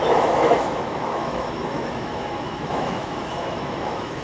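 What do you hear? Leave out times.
E721-0 series AC electric multiple unit running along the track: a steady rumble of wheels on rail.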